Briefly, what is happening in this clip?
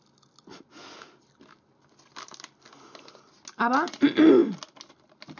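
Strawberry popping candy crackling in a mouth.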